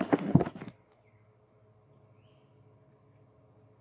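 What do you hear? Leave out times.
Puffing on a cigar.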